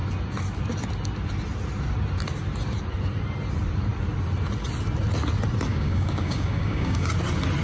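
Handling noise of a Zippo lighter's plastic display box: scattered scrapes and clicks as the lighter is worked out of its case, growing busier over the last few seconds with the sharpest clicks near the end. A steady low rumble sits underneath.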